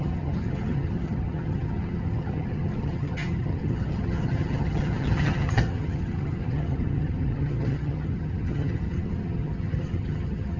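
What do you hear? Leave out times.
City bus driving, with a continuous low engine and road rumble.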